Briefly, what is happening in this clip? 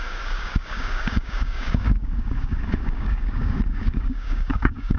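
Waterfall water rushing and splashing right against the microphone, with a deep buffeting rumble and irregular knocks and splashes.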